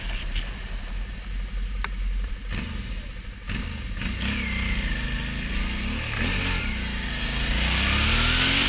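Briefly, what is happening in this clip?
Motorcycle riding at speed, with loud wind rush over the engine.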